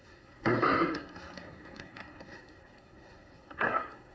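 Metal-lathe tool holder being turned and reset by hand: a quick clatter of metal clicks and clunks about a second in, a few faint ticks, then another short clatter near the end.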